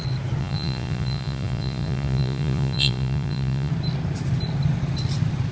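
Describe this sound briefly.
Steady low rumble of street traffic.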